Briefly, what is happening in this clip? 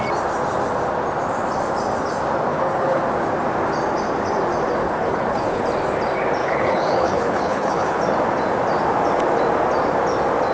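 Outdoor field recording from a Video8 camcorder's built-in microphone: small birds chirping in short, scattered calls over a steady background hiss.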